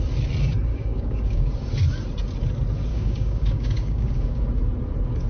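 Low, steady rumble of road and engine noise inside a car cabin while driving, with one brief thump a little over one and a half seconds in.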